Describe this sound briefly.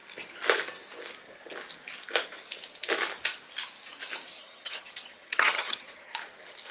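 Metal fork clinking and scraping on ceramic dinner plates in short, irregular clicks, with eating and chewing sounds as two people eat rice.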